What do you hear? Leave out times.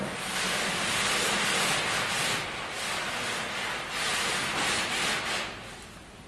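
A woven cloth strip set with metal plates being pushed, gathered and slid by hand across a smooth table.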